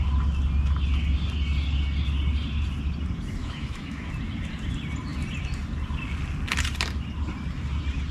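Backyard ambience: small birds chirping over a steady low rumble, with one brief sharp click about six seconds in.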